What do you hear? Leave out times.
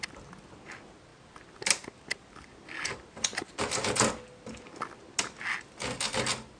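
Monpti portable typewriter being typed on: runs of sharp key and typebar strikes with short pauses between them. A short ring.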